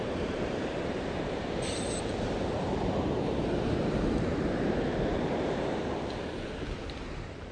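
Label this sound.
ocean surf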